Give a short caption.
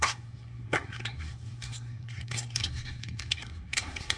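Metal clicks and clinks of a disc brake caliper, its pads and spring clips being handled and fitted by hand, a dozen or so scattered sharp taps, over a steady low rumble.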